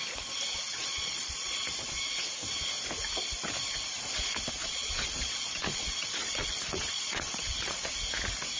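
Steady high-pitched buzzing of forest insects, with footsteps crunching on a grassy dirt path and a few sharper steps or twig snaps between about five and a half and seven and a half seconds in.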